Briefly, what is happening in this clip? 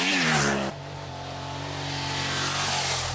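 Yamaha Ténéré 700's 689 cc parallel-twin engine revving hard off-road, its pitch repeatedly rising and falling with throttle and gear changes over several passes, the sound breaking off abruptly between shots.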